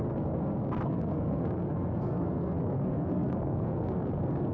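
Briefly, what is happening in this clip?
Steady road and wind noise inside a police patrol car travelling at highway speed on the interstate.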